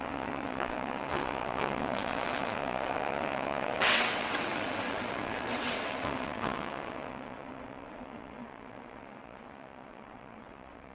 Great Northern Mall, Belfast, UK - Great Victoria Street
One of the busier streets of Belfast, surrounded by the bus station, Europa Hotel, Opera theatre, and Crown Liquor Salon reflects how life just stopped, for everyone. However, while most things are bordered and shut down there is always a local squabble at the nearby Tesco Express.
County Antrim, Northern Ireland, United Kingdom, 27 March, 13:45